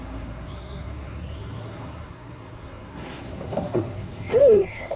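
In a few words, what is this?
car engine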